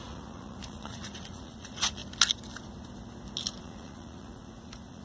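Desoldering braid being worked on a circuit-board solder pad with a soldering iron. A few short sharp crackles and clicks come about two seconds in, with a couple more a second later, over a low steady hum.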